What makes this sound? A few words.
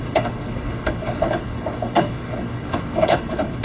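ratchet wrench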